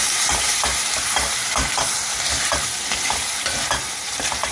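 Steel spatula stirring a thick, simmering potato curry in a stainless steel pan, clicking and scraping against the metal many times in an uneven rhythm.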